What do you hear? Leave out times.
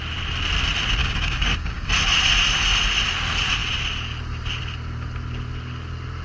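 Motorcycle engine running steadily while riding.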